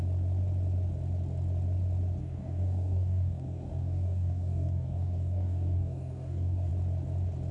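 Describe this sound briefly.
Chevrolet Corvette C6 Z06's 7.0-litre LS7 V8 idling steadily just after start-up, a deep note heard at the tailpipes of a Borla S-Type exhaust with X-pipe.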